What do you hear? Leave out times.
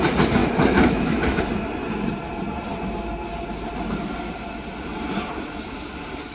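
Rhaetian Railway Capricorn (ABe 4/16) electric multiple unit rolling over the station points, its wheels clattering over the switches.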